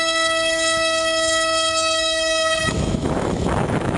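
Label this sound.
RC airplane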